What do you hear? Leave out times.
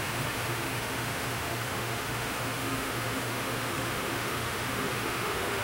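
Steady hiss with a faint low hum, and no distinct sounds: room tone and recording noise.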